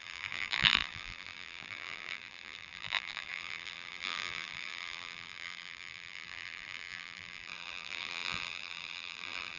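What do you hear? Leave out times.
Tornado catamaran sailing fast in waves: a steady rush of water and spray along the hulls, broken by a few sharp slaps and knocks.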